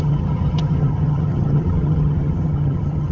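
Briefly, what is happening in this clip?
Steady low rumble of a car driving, heard from inside the cabin: engine and tyres on a wet road, with a few faint clicks.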